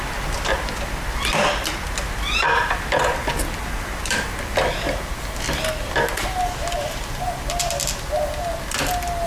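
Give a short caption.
Scattered clicks and knocks of plastic and metal as a replacement nickel-metal-hydride module is slipped back into a 2005 Toyota Prius high-voltage battery pack.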